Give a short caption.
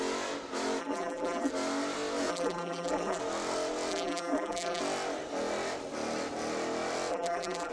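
Car engine being revved hard.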